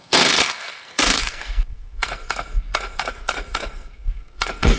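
Gunfire: a single shot about half a second in, two close shots, then a quick string of about seven shots at roughly four a second, and two more near the end.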